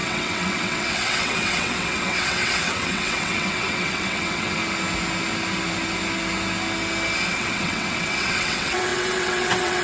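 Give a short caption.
Wet/dry shop vacuum running steadily while it sucks dust out of a car interior, with a high whine.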